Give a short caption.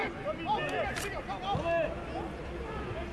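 Indistinct shouts and calls of players and spectators at a football pitch.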